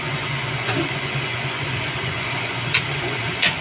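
Two sharp clicks from a small blue-capped seasoning bottle handled over the cooking pot, the second louder, over a steady low hum.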